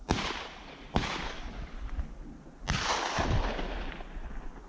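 Three shotgun shots, the second about a second after the first and the third nearly two seconds later, each a sharp crack followed by a fading echo.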